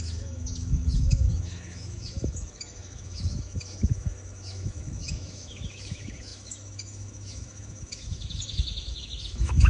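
Small birds chirping again and again over a steady high whine, with a short buzzy trill near the end. Scattered low knocks run underneath, with a louder thump near the end.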